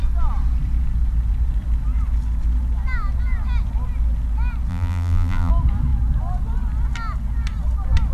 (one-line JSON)
{"title": "At a distance", "date": "2017-12-09 14:10:00", "description": "A rare event, the foreground is silent and from across a distance, from the periphery, the sounds travel over to me...very clear echoes can be heard criss-crossing the auditorium.", "latitude": "37.89", "longitude": "126.74", "altitude": "10", "timezone": "Asia/Seoul"}